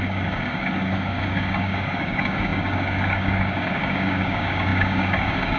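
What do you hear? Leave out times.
Kubota DC-70 Plus combine harvester's diesel engine and threshing machinery running steadily with a slow, regular throb.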